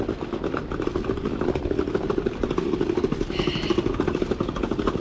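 A vehicle engine running steadily with a rapid pulsing, and a short high tone about three and a half seconds in.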